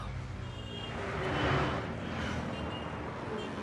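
Road traffic and vehicle noise as the point of view rushes along a city road, a rushing sound that swells about one and a half seconds in.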